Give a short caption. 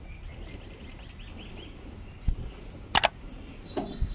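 A water buffalo milked by hand.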